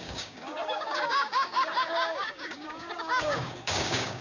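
A voice yelling in a rapid string of high, rising-and-falling cries, a temper tantrum, then a loud noisy burst near the end.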